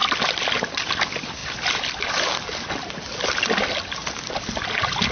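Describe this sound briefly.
Bernese mountain dog splashing in shallow river water at the bank, biting at the water.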